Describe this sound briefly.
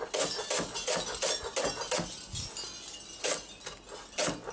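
A kitchen knife slicing a leek finely on a cutting board.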